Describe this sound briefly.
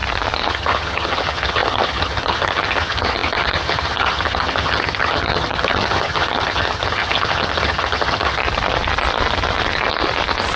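Rain falling on a Naturehike Cloud Peak 2 tent's silicone-coated nylon fly, heard from inside the tent: a faint, irregular scatter of drop ticks.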